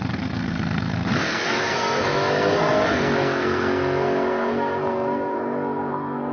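Front-engine slingshot dragster launching from the start line: its engine bursts into a loud full-throttle roar about a second in. The pitch climbs, drops a little about three seconds in, then holds a steadily falling note that fades and dulls as the car runs away down the strip.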